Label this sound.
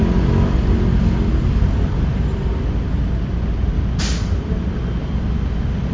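wind noise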